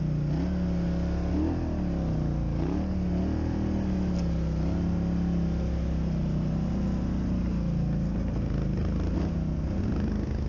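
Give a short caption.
A quad bike's engine running under changing throttle.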